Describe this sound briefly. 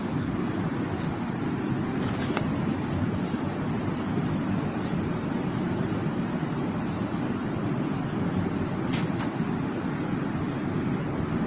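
A steady, high-pitched insect drone, unbroken and even in level, with a few faint clicks.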